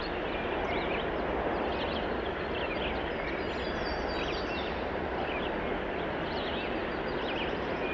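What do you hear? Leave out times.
Outdoor rural ambience: many birds chirping in short, quick calls over a steady rushing background noise.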